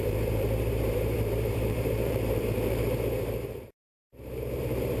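Robin DR400 light aircraft's single piston engine and propeller droning steadily, heard inside the cockpit in cruise. The sound fades out just before three and a half seconds in and fades back in about half a second later.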